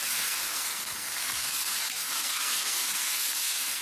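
Sliced onions sizzling steadily in hot oil in a large metal wok (kadai) as they are tipped in and stirred with a metal spatula. A single sharp click comes about two seconds in.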